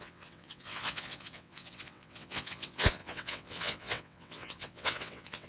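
Foil Topps Chrome card pack wrapper being torn open and crinkled as the cards are pulled out, with one dull knock about two and a half seconds in.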